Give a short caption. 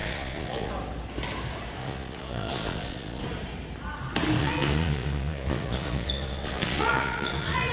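Badminton play in a large echoing gym hall: a string of sharp racket strikes on the shuttlecock and other thuds at uneven intervals, with voices talking in the background.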